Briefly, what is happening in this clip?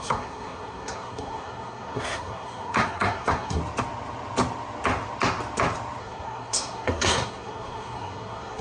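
Chef's knife chopping pumpkin on a bamboo cutting board.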